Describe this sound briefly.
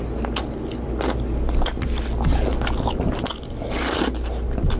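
A person eating chicken curry: chewing and biting, heard as many short, irregular clicks, with a steady low hum underneath.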